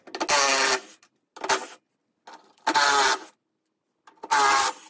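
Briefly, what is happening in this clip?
Compact cordless power driver spinning out the 7/16 bolts around a steel fuel tank's sending-unit flange in about a dozen short whirring bursts, one bolt at a time.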